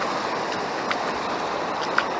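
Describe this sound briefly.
Shallow mountain river water rushing steadily over stones, with a few short sharp clicks.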